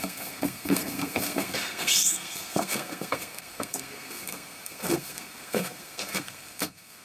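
Light handling sounds of picture-hanging work: scattered small clicks, scrapes and rustles of twine and a small screw being worked on the hardboard back of a picture frame. Two sharp clicks come near the end.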